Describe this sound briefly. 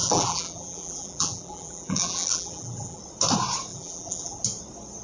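Gulab jamun dough balls deep-frying in hot oil.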